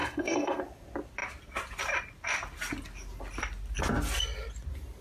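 A run of sharp clicks, clacks and short metallic clinks as pool-ball knobs and metal lever handles are handled. Some of the clinks ring briefly.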